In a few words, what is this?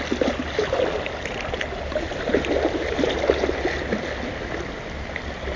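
waves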